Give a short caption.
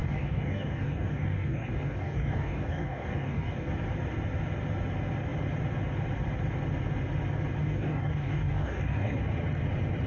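Vehicle engine drone and tyre and road noise heard inside the cab while driving slowly on a snow-covered highway.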